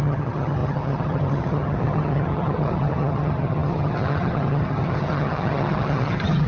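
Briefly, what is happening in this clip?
MTR Kwun Tong Line C-Train running into an underground station: a low rumble of wheels on rail coming out of the tunnel.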